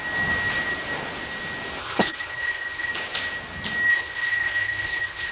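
Buddhist bowl bell struck three times, at the start, about two seconds in, and about three and a half seconds in, each strike ringing on in one clear high tone that slowly fades.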